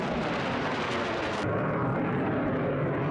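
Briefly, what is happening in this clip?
Jet noise from a Su-35S fighter's twin afterburning turbofans as it flies overhead in an aerobatic display: a loud, steady rush with a sweeping, phasing quality as the aircraft moves.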